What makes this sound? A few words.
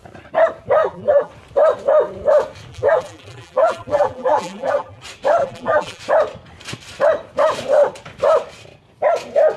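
barking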